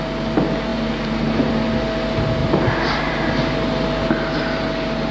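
A steady droning hum with hiss and a constant held tone, broken only by a few faint clicks.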